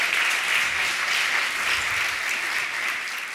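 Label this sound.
crowd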